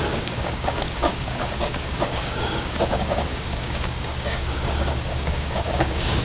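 Medium nib of a PenBBS 491 fountain pen writing on grid paper: faint scratching strokes and small ticks as the letters are formed, over a steady low hum.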